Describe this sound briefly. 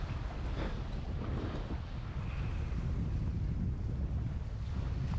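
Wind buffeting the microphone over the sea, with water washing and splashing along the boat's hull.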